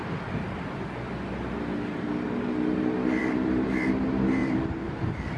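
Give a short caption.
A Bukit Panjang LRT train (Bombardier CX-100 cars on rubber tyres) running along its elevated concrete guideway toward and past the listener. It makes a steady rumble that grows louder as it nears.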